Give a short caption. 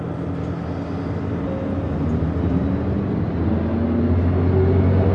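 City bus engine heard from inside the cabin, getting louder and rising in pitch as the bus accelerates.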